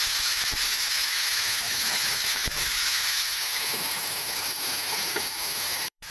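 Food sizzling in a hot pan: a steady, loud hiss that cuts out briefly about five and a half seconds in.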